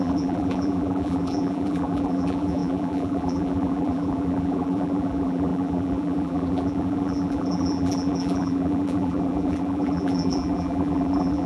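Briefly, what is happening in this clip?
Steady low hum throughout, with short high-pitched blips coming and going and scattered faint ticks and rustles as a kitten bats a crumpled paper ball about on carpet.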